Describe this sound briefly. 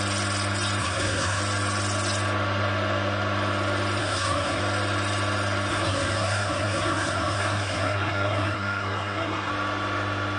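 A wood lathe motor hums steadily while turning chisels cut a spinning linden (lime wood) blank, the shavings coming off with a hissing scrape.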